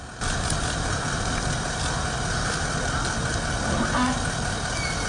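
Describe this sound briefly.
SUV engine idling steadily, a low rumble under outdoor background noise.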